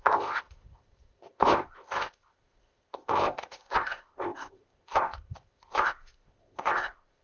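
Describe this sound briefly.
Kitchen knife cutting through a raw onion and hitting a wooden cutting board.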